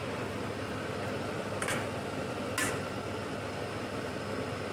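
A plastic spoon knocks twice against a stainless steel saucepan of cooked rice and squash, two short clicks about a second apart, over a steady faint background hiss.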